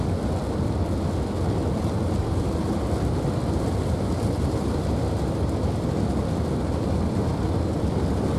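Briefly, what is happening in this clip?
Heavy rain hitting the roof and windshield of a moving car, heard from inside the cabin as a steady rush mixed with tyre and road noise.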